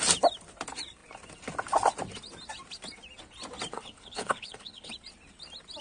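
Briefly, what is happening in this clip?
Chicks peeping continuously in short, high, falling peeps while a hen clucks now and then and beaks peck sharply at feed on a plastic tray.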